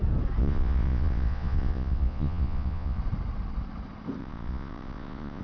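Wind buffeting on the microphone over a motorcycle engine as the bike slows. About three and a half seconds in, the wind noise drops away, leaving the engine running quietly at low speed.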